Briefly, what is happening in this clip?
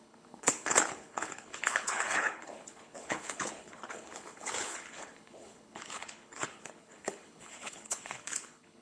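Thin plastic food packaging crinkling and rustling in irregular bursts as hands handle and peel it open.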